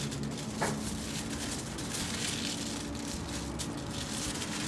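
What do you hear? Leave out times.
Aluminium foil crinkling and rustling as hands fold it around a potato, with many quick, irregular crackles.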